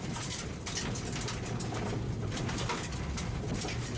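Kia cee'd rally car's engine running hard at speed, heard from inside the cabin, with steady road noise and frequent short knocks from the road surface.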